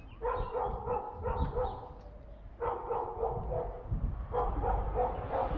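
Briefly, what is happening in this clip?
Bicycle jolting over cobblestones: a steady low rumble.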